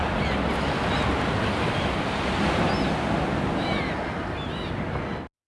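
Surf washing steadily, with a few short high calls from a flock of terns and gulls resting on the beach. The sound cuts off suddenly near the end.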